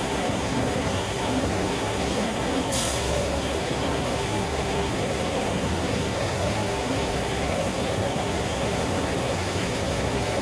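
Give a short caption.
Steady mechanical drone with a low hum, unchanging throughout.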